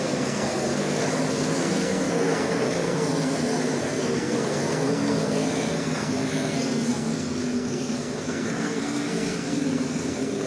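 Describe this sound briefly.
Field of winged 410 sprint cars racing on a dirt oval, their V8 engines running together as the pack laps past, the pitch rising and falling continuously with throttle through the turns.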